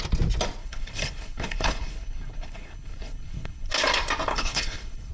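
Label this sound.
valve cover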